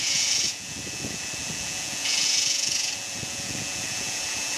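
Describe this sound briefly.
Belt grinder running with a steady motor hum while a knife is pressed against the moving sanding belt in repeated passes.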